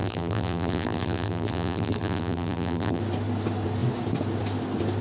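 Card paper model handled and pressed while glue is applied: faint scattered rustles and small clicks of card, with one sharper tick about four seconds in, over a steady low hum.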